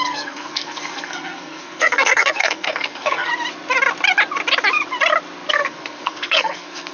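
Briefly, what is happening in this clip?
Dry-erase marker squeaking and scratching on a whiteboard as equations are written, in many short strokes.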